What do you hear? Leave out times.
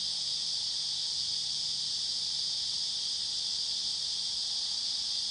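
Steady, high-pitched drone of an insect chorus in the bush, with a faint low rumble beneath.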